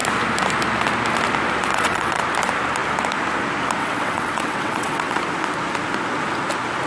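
A steady hiss with many scattered, irregular light clicks and taps, a few each second, thinning out somewhat in the second half.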